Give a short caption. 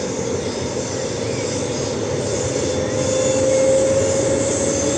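Electric S-Bahn train pulling away and accelerating, heard across the river: the traction motors give a whine that rises slowly in pitch and grows louder.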